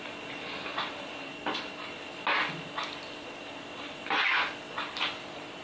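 A utensil stirring wet brioche dough in a well of flour on a wooden board: short, irregular scrapes and squelches, with two louder ones about two and four seconds in.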